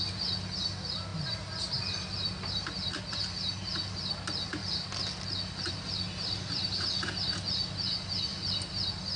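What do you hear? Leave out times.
Small clicks and taps of a screwdriver and metal screws as a laptop's heat-sink screws are undone, over a steady electrical hum.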